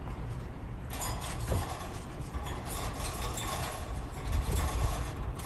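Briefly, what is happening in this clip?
Budgerigars chattering in scratchy, clicky bursts.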